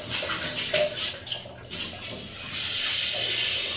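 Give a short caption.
Water dripping and trickling in a bathroom.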